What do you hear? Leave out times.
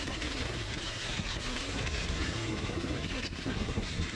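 Mountain bike being ridden along a cross-country dirt trail, rattling and knocking over the bumps.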